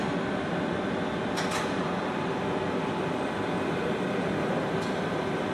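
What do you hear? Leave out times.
Webster & Bennett EM 72-inch vertical borer running with its table turning under its 40 hp electric drive: a steady machine noise of motor and gearing with a few faint steady tones.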